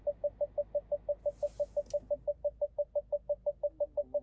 Sound effects > Other mechanisms, engines, machines
car-perimeterbeeps
Car vehicle engine starting with extra door opening beep indicator.